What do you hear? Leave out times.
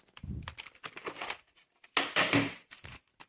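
A white plastic VHS clamshell case being handled and opened and the cassette taken out: scattered clicks, snaps and crinkly plastic noise in several short bursts with silent gaps between.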